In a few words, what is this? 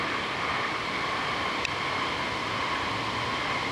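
fire engine siren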